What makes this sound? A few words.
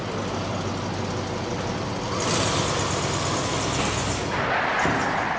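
SUV engine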